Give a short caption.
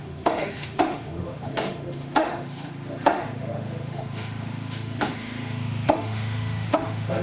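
A heavy curved knife chopping through a bluefin trevally on a thick wooden block.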